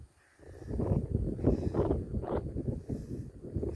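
Wind buffeting the microphone: an irregular low rumble that starts under a second in and keeps on.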